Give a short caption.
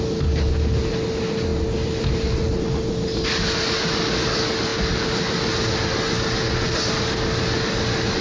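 Hose-fed spray gun hissing as it sprays a foam sculpture.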